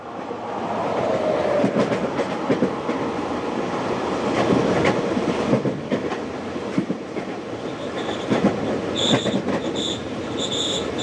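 Inside a moving passenger train: the steady rumble of the coach's wheels rolling on the rails, with scattered clicks over the rail joints, fading in at the start. Over the last couple of seconds a high squeal comes and goes in short pulses.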